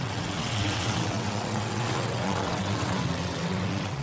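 Several demolition derby cars' engines running together, loud and steady, with the engine notes wavering up and down.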